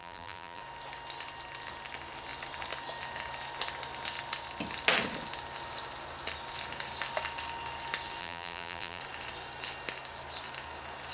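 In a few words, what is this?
MIG welder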